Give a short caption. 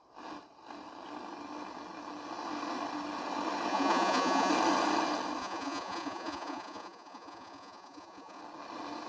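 Radio receiver's loudspeaker giving out static hiss while the RF amplifier's gain control is turned.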